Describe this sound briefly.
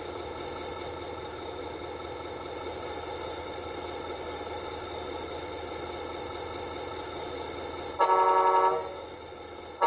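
Sound module of a Tamiya Scania 770S 6x4 RC truck playing a steady V8 engine idle through its speaker.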